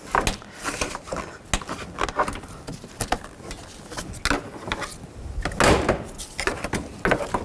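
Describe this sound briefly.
Plastic cargo-area side trim panel of a 2005 Nissan Xterra being pried loose with plastic trim tools: scattered clicks and rattles.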